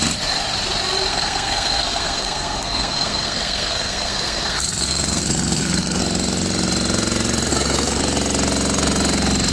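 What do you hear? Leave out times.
Bosch GSH 11 E electric demolition hammer chiselling concrete: continuous rapid hammering that changes in tone a few times as the bit works through the slab.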